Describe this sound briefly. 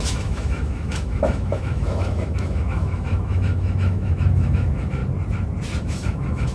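A dog panting close by.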